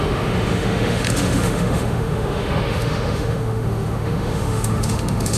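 Diesel locomotive engine running with a steady low rumble as the locomotive moves slowly down the track.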